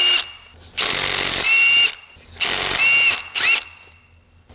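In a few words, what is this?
power tool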